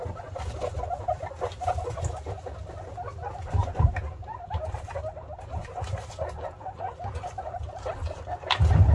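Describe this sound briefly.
Guinea pigs, a mother and her newborn pups, rustling and pattering about in wood-shaving and hay bedding.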